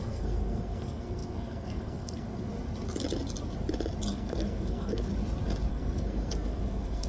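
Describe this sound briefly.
Crunchy chicharon (fried pork rinds) being eaten out of a plastic bag: scattered crackles and crunches.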